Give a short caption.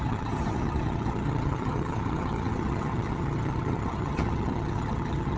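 Renault Premium 460 tractor unit's six-cylinder diesel engine running as the truck manoeuvres at low speed.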